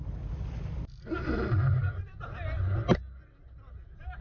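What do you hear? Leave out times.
A trolling boat's engine drones steadily under wind and water noise.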